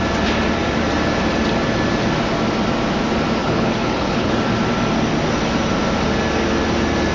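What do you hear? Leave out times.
Machinery of a scrap washing machine recycling line running: a steady mechanical drone with several humming tones that fade in and out.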